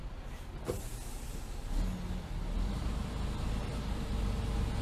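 Mercedes-Benz Actros tipper truck's diesel engine running, heard from inside the cab, with a sharp click about a second in. The engine gets louder from about two seconds in.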